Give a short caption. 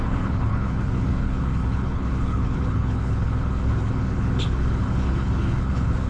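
Truck engine running steadily at cruising speed, with road noise, heard from inside the cab.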